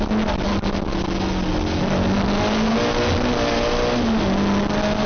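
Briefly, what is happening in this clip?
Lada 2107 competition car's four-cylinder engine heard from inside the cockpit, running hard at high revs. Its pitch falls and climbs again several times as the driver changes gear and lifts off.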